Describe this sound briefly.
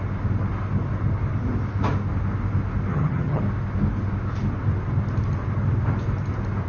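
Steady low background hum with a few faint clicks.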